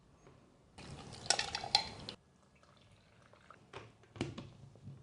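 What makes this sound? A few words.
blender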